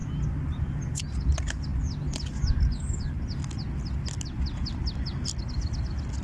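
A small bird chirping in a quick series of short, falling high notes. A few sharp clicks come from tarot cards being handled, over a steady low hum.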